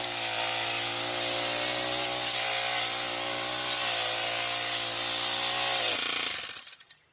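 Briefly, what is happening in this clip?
Backpack four-stroke brush cutter running under load, its circular saw blade cutting through tall grass with crackling and swishing, the engine pitch wavering slightly with each swing.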